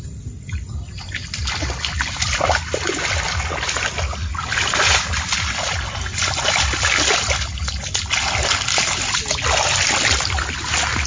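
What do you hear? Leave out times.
Shallow muddy water sloshing and splashing in irregular bursts as hands grope through it to feel for fish.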